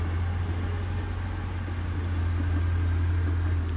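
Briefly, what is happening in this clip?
Diesel engine of heavy earthmoving machinery running steadily, with a strong low hum.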